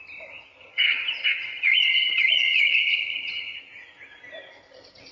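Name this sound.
birds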